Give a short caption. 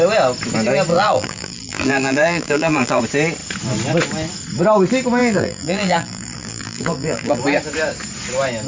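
A steady, high-pitched chorus of night insects runs underneath throughout. People's voices talk indistinctly over it, on and off, and the voices are the loudest sound.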